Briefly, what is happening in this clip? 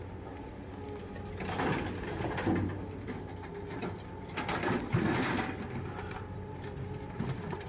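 A SANY SY225 excavator loading broken rock into a Tata Prima dump truck.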